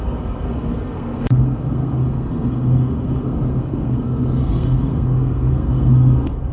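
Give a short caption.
Steady low rumble and hum of a ferry's onboard machinery and ventilation, heard inside a passenger cabin.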